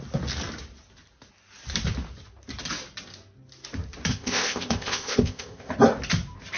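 Black plastic trash bag crinkling and rustling in bursts as a golden retriever noses and paws at it, with a short dog whimper near the end.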